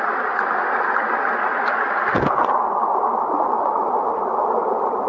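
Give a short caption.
Mountain stream water rushing, a steady muffled noise.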